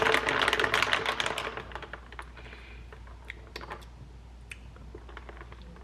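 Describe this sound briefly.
Ice cubes clinking against a glass as an iced chai latte is stirred with a straw: a quick run of sharp clinks.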